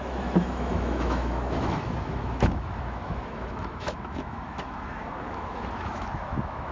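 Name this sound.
motor vehicle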